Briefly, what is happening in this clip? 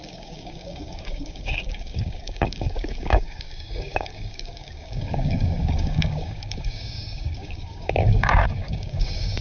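Underwater sound picked up by a diver's camera: a muffled water rumble with stretches of gurgling, bubbling noise and a few sharp clicks.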